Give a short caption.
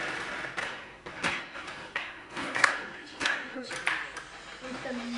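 Stiga Play Off rod table hockey game in play: a steady run of sharp clicks and clacks as the metal rods are pushed, pulled and spun and the puck strikes the players and the boards.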